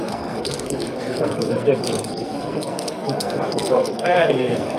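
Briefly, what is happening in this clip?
Card-room ambience: low murmured chatter around the table, with scattered sharp clicks and clinks of clay poker chips being handled and stacked.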